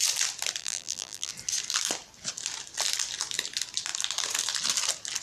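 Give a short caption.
Foil wrapper of a Pokémon booster pack being torn open and crinkled by hand.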